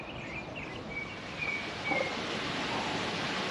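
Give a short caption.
Steady rush of running water, with a bird giving low calls in short groups of two or three notes several times, and a few high chirps from small birds.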